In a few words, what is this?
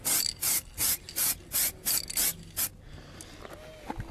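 spray paint can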